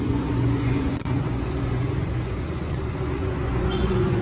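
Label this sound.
engine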